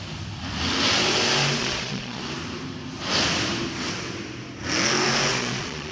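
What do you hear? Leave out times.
Monster trucks' supercharged V8 engines revving hard again and again.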